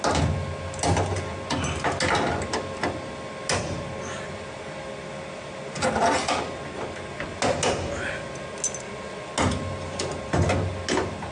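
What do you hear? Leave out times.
Locking C-clamps being fitted and clamped shut onto a steel chassis rail and plate: about a dozen scattered metallic clicks and clacks, some in quick pairs, over a faint steady hum.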